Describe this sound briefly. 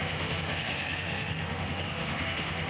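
G22UC diesel-electric freight locomotive's engine running steadily as it pulls its train, growing louder as it draws near, with the rumble and rattle of the freight cars on the rails.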